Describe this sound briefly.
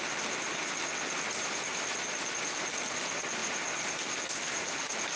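Steady heavy rain falling, an even hiss. Over it runs the continuous high trill of crickets.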